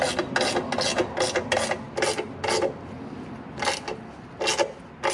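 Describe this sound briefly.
Hand tools working the bolts of a metal engine cover.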